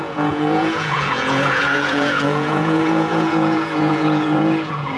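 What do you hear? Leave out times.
BMW E30 sedan drifting: the engine is held at high revs that rise and fall while the rear tyres skid and squeal on the asphalt.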